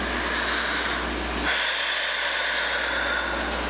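Steady low electrical hum and hiss from the lectern microphone's sound system. About two seconds in, a breath-like rush into the microphone lasts roughly two seconds.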